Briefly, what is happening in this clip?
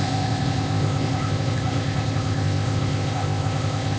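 Steady low machine hum with a few fixed higher tones over an even hiss, unchanging throughout, like a kitchen fan or appliance motor running.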